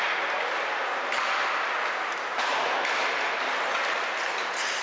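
Ice hockey play in an ice rink: a steady loud din of skates on ice and rink noise, with sharp clacks of sticks on the puck and thuds off the boards.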